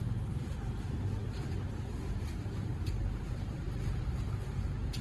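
Steady low rumble of vehicle engines from nearby street traffic, with a few faint clicks.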